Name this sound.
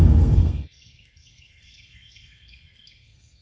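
songbirds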